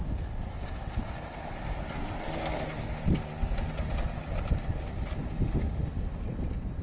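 Small quad ATV engine running as it rides around on dirt, mixed with wind rumbling on the microphone and a couple of low thumps.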